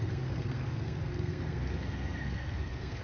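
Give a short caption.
Flat cakes frying in shallow oil in a wide steel pan, over a steady low rumble.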